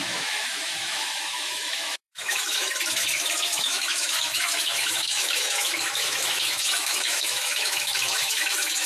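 Steady rushing of running water with many small high crackles. It cuts out briefly about two seconds in, then comes back a little louder.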